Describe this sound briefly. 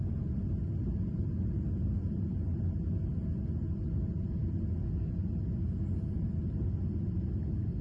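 Steady low rumble of an airliner's engines and rushing air, heard inside the passenger cabin during the descent to land.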